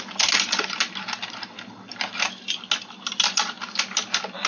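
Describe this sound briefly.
Small die-cast toy cars and plastic playset parts clicking and clattering as they are handled.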